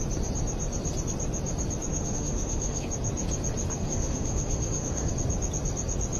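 A cricket chirping in a steady, rapid, high-pitched pulse train.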